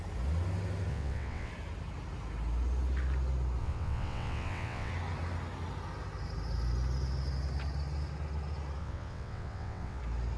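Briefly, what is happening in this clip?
Dodge Challenger Scat Pack's 6.4-litre V8 running through a dual exhaust with Vibrant glass-pack mufflers and the rear mufflers removed.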